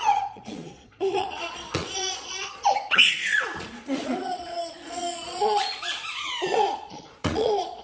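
A person laughing in several bursts.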